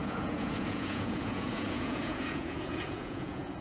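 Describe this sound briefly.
British Airways Airbus A350-1000 on final approach, its Rolls-Royce Trent XWB engines passing low overhead.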